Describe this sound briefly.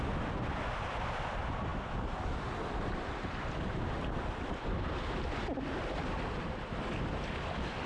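Water rushing along a raft slide, with wind buffeting the microphone in a steady loud rumble.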